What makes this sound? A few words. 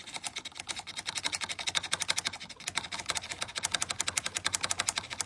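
soldering iron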